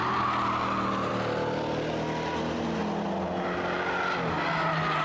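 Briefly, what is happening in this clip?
Several high-performance cars passing one after another at speed, their engines revving up through the gears and dropping in pitch at each gearchange or lift, with brief lulls between passes.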